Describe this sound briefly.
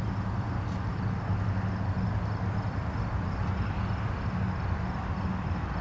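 Steady engine and tyre noise inside a Honda City's cabin while cruising on an expressway, with a low drone.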